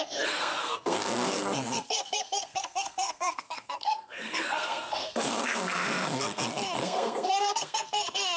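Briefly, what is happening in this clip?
Toddler laughing hard while being tickled on the belly, in quick repeated bursts of giggles with breathy gasps between.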